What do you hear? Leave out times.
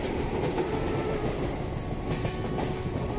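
Passenger train coach running along the track, a steady loud rumble of wheels and rails.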